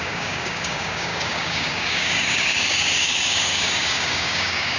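Rear-loader garbage truck's diesel engine running as it pulls away on wet pavement, a steady low hum under tyre hiss from the wet road. The hiss swells about two seconds in and eases again a second or so later.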